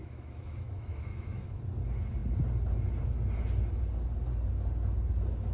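Northern traction elevator car starting off and travelling upward, heard from inside the cab: a low rumble that swells about one and a half seconds in and then holds steady.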